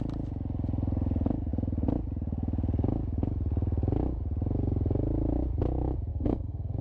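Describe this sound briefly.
A KTM dirt bike engine running with constantly changing throttle, with frequent sharp knocks and rattles as the bike bounces over rough trail.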